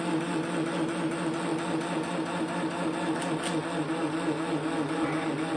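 Homemade magnet-and-air-core-coil generator running with its rotor spinning: a steady, even hum with two held low tones, while it lights its LED bulbs and charges a battery.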